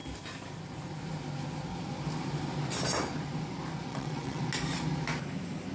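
A steel ladle stirring thick gravy in a steel kadai, scraping and clinking against the pan a few times, over a steady low rumble that grows louder.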